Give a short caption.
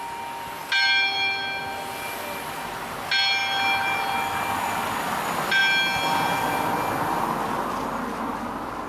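Town hall clock-tower bell striking the hour of ten.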